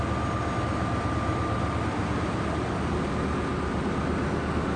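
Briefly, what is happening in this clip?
Loud, steady running noise of air-conditioning plant machinery, with compressors and circulating pumps in operation, and a steady high whine over the drone.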